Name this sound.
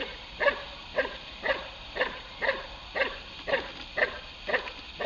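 dog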